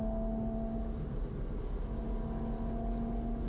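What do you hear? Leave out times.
Flat-six engine of a Porsche 986 Boxster S running hard, heard from inside the cabin, its pitch dipping as the car slows for a corner and rising again as it accelerates back up to speed, over steady wind and road noise.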